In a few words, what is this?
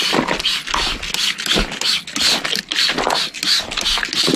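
spray bottle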